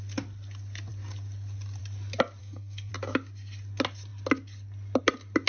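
Wooden spoon scraping and tapping chopped sweet peppers out of a food processor bowl into a pot of blended pepper mixture: irregular knocks and scrapes that come closer together near the end, over a steady low hum.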